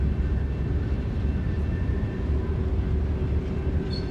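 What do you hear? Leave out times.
Freight train cars rolling past with a steady low rumble and thin, high wheel squeals.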